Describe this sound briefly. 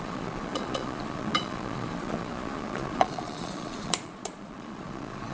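About six sharp clinks and knocks of kitchenware, a spatula and a plastic measuring cup against a glass mixing bowl.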